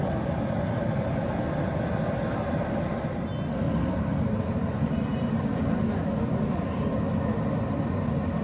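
Steady din of street traffic with a constant rumble and hiss and no distinct single event.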